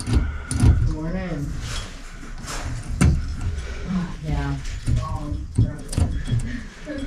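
A handful of light clicks and clinks as metal and plastic parts are handled at the stem of a Moen 1225 shower valve cartridge, with quiet muttering between them.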